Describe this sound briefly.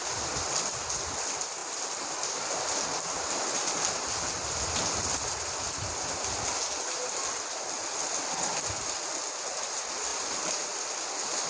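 Heavy rain pouring down steadily: a dense, even hiss of rain with fine pattering of drops on surfaces.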